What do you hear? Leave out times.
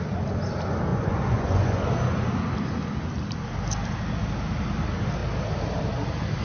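Steady traffic noise.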